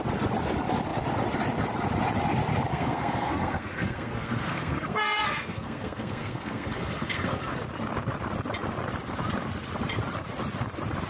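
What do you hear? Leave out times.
Train running noise heard from on board, wheels rumbling steadily over the rails.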